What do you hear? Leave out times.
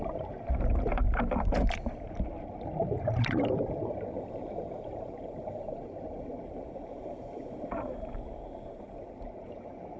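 Underwater sound in a swimming pool, heard muffled through a camera housing.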